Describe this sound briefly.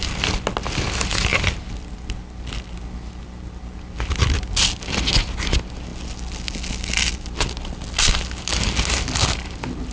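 A brown-sugar fu-gashi, a crisp baked wheat-gluten stick, being broken apart by hand.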